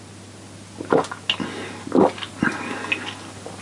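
A man swallowing a mouthful of beer: two soft gulps about a second apart, followed by faint mouth sounds.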